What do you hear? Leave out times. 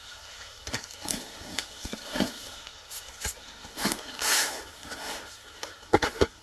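Scattered handling noises: irregular clicks and taps.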